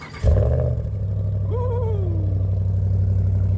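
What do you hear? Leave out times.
2019 Ram 1500 Rebel pickup cold start heard at the exhaust: after a quieter stretch with a few faint clicks.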